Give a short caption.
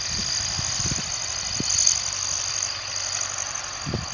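Belarus MTZ-82 tractor's diesel engine running steadily under load while cultivating, heard from across the field.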